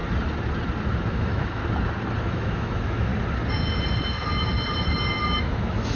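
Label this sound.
tram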